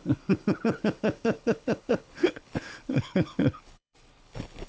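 A man laughing heartily: a quick run of about a dozen "ha" bursts, then a couple more a little later before it trails off.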